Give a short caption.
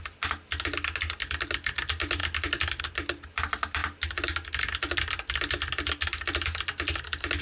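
Fast, continuous typing on a Keychron K6 mechanical keyboard modded with lubed Equalz Kiwi tactile switches, a foam-filled case and lubed, clipped and band-aided stabilisers.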